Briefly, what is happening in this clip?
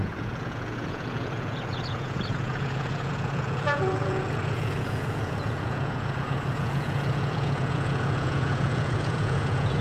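English Electric Class 50 diesel locomotive, with its 16-cylinder engine working under power, approaching and growing steadily louder.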